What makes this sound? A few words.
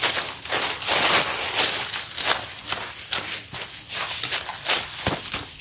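footsteps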